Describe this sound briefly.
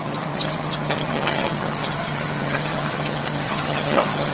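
Excavator engine running steadily while its hydraulic demolition crusher bites through reinforced concrete floor slabs, with constant cracking and crunching of concrete and falling rubble.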